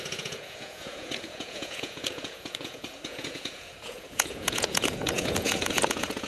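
Footsteps crunching and rustling through dry leaf litter as a player runs, with a quick burst of crackling as they drop in behind a bunker, louder from about halfway through.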